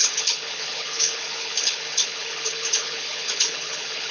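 Irregular light metallic clicks and taps as hands and a small wrench work the bolt of a balance bike's seat-post clamp, tightening it to hold the saddle; a few come close together at first, then they are scattered, over a steady low background hum.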